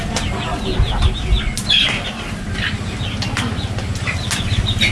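Birds calling in short, quickly repeated high chirps, with scattered sharp clicks and knocks.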